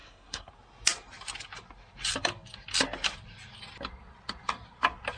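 Irregular sharp metallic clicks and clinks of a wrench turning a 12 mm bolt loose on an engine-mount bracket, about fifteen over the stretch, over a low steady hum.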